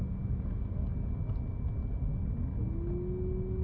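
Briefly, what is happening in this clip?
Steady rumble and hum of a running vehicle heard from inside.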